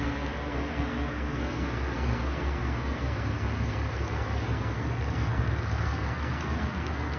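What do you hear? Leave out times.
Uneven low rumble, like wind buffeting the phone's microphone, with faint crackles from burning firewood.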